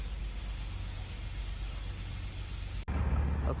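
Engine running steadily with a low rumble. About three seconds in the sound cuts abruptly, and a louder low hum follows, with a man's voice near the end.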